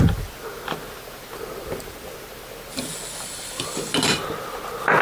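Small planetary gear motor on a model bale wrapper's lifting arm, giving a faint steady whir for a couple of seconds as it raises a model round bale. Two sharp knocks about a second apart follow, the loudest sounds here, with light handling clicks near the start.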